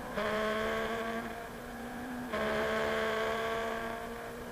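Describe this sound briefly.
Formula Renault 2.0 single-seater's 2.0-litre four-cylinder racing engine accelerating hard.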